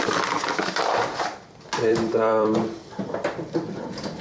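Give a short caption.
Kitchen handling sounds.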